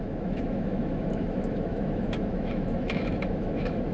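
Steady low rumble of a parked car running, heard from inside the cabin, with a few faint crunches of coated peas being chewed.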